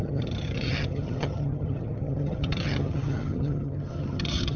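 Boat engine running steadily in gear at slow trolling speed, a continuous low rumble, with three short bursts of hiss over it.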